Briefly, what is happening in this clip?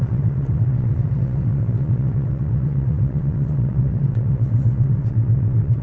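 Steady low rumble of road and engine noise inside a moving car, unchanging throughout.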